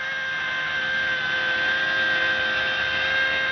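A steady high whine with several overtones, starting about a third of half a second in and holding with a slight waver.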